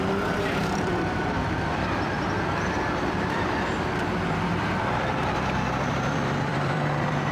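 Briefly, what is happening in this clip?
Kenworth truck's diesel engine running under way, heard from inside the cab over road and cab noise. The engine note drops and rises in steps a few times.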